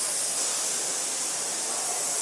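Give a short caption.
Breath-control exercise hissed out as "sss" through the teeth.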